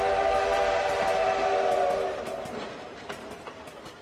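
A multi-tone train horn sounding one long steady chord that stops a little over two seconds in. It is followed by quieter scattered rail clicks that fade away.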